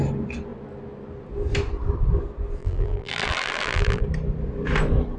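Scattered metal clicks and knocks of hand tools and parts as a rebuilt Honda CG125 engine is fitted into its motorcycle frame, over a faint steady hum. About three seconds in comes a loud burst of hiss lasting under a second.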